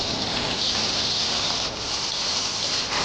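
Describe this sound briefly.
Chopped green vegetables and meatballs sizzling in hot lard in a wok as they are stir-fried, a steady high hiss with a few light knocks of the spatula.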